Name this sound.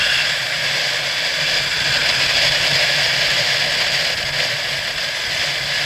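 motorcycle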